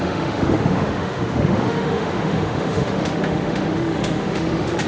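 Steady low mechanical hum, with a few faint clicks in the second half.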